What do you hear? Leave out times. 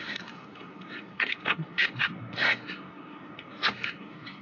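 A knife scraping across a dry crispbread (knäckebröd) as it spreads cod roe paste, giving crisp, crackly scrapes.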